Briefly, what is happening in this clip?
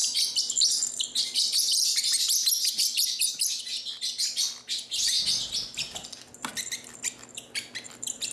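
Parrotlet chirping and chattering in rapid, high-pitched runs, louder in several long spells.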